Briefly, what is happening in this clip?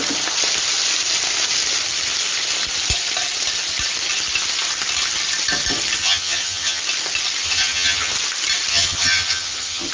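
Prawns and chicken frying in hot pans: a steady sizzle, as skewered prawns are scraped off a board into the pan.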